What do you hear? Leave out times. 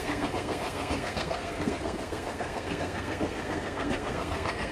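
Passenger train running along the track, heard from beside a moving coach: steady rumble and rattle of coach wheels on the rails.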